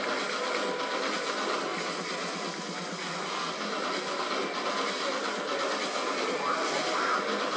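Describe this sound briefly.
Steady murmur of a large indoor hall: indistinct crowd voices and room noise, with no distinct events.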